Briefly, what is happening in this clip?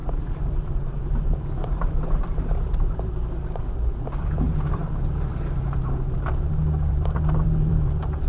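Jeep engine and drivetrain driving slowly over a rough, muddy dirt trail, heard from inside the cab. A steady low drone swells a few times as the throttle is worked, with scattered light knocks and rattles.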